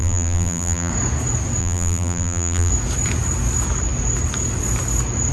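Crickets trilling in one steady high tone, over a low steady rumble.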